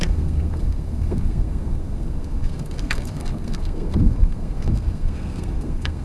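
Steady low wind rumble on an action camera's microphone, with choppy water lapping at a kayak's hull and a few light clicks and knocks as a small redfish is unhooked by hand.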